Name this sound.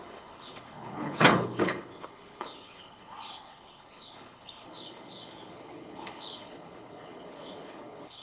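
car trunk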